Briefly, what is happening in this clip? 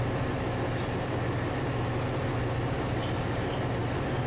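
Ship's engine-room machinery running steadily: a loud, constant low hum with a few faint steady whines above it.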